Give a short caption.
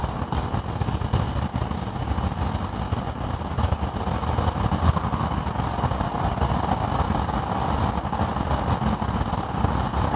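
Steady low outdoor rumble.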